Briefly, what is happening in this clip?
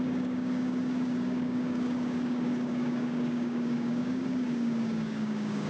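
Wright Renown-bodied Volvo B10BLE single-deck bus under way, heard from inside the passenger saloon: a loud, steady engine drone with a held whine.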